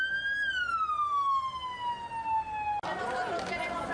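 Police pickup truck's siren sounding one wail: the pitch rises briefly, then falls slowly, and the sound cuts off suddenly about three seconds in. Voices follow at the end.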